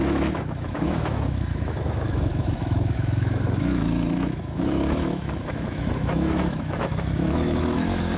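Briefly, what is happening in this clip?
Dirt bike engine running while being ridden, its revs rising and falling repeatedly, with frequent short knocks and rattles throughout.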